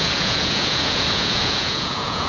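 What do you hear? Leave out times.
Steady rush of whitewater pouring through a hole on an artificial whitewater course.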